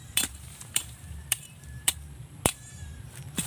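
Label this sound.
machete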